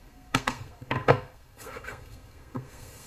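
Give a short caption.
A small plastic-framed whiteboard being lowered and set down.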